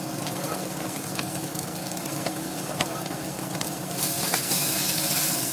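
Grilled onions sizzling as they fry in a skillet, a steady hiss with a few light clicks, growing louder about four seconds in.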